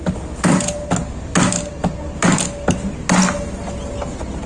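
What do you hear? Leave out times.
Locking pliers and metal parts clicking and knocking at a blender motor's shaft as the drive coupling gear is worked loose. There are about half a dozen sharp knocks, several with a short metallic ring, and fainter ticks between them.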